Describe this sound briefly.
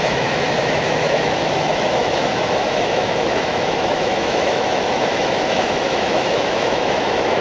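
Interior running noise of a JR Hokkaido KiHa 40 diesel railcar with its N-DMF13HZI diesel engine: a steady rumble of engine and wheels on rail.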